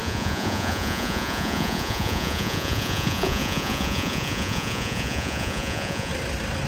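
Busy beachfront ambience: a steady low rumble of motor noise and wind, with faint voices of people nearby.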